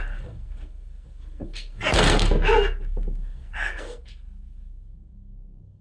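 A door slamming shut with a heavy thud about two seconds in, with smaller knocks just before and after.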